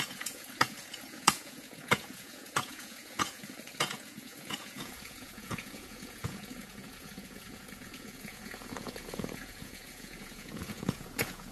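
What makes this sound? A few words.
hoe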